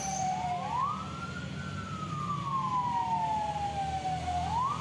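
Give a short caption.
Fire truck siren wailing in a repeating cycle: a quick rise in pitch.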